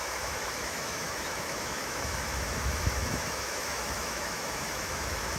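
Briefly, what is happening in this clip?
Waterfall rushing and splashing steadily, with a deep rumble swelling now and then underneath.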